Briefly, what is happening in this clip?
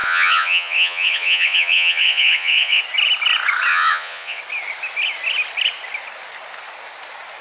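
Green pigeons (punai) calling in a tree: short phrases of whistled, warbling notes, the first ones rising in pitch.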